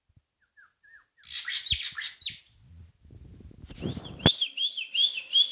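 Drongo (srigunting) singing: a few soft whistled notes, then bursts of harsh, quick chirps, and in the last third a warbling phrase repeated about six times. A single sharp knock sounds just as the warbling begins.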